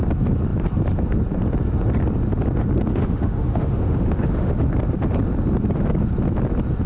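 Wind rushing over the microphone of a road cyclist riding at about 35 km/h: a loud, steady, deep rumble.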